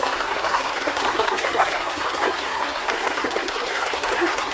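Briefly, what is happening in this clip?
Steady rushing water: an even, unbroken water noise with no swells of surf and only a few faint ticks.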